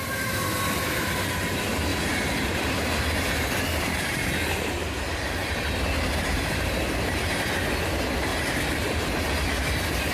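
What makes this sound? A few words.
freight train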